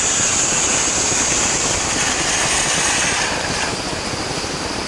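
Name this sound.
firework fountain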